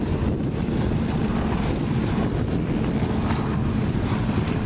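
Steady wind rumbling on the microphone over the wash of choppy water, aboard a small sailboat under sail.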